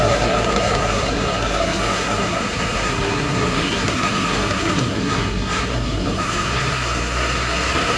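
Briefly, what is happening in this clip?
Truck engine running steadily with a low rumble, heard from inside the cab while driving.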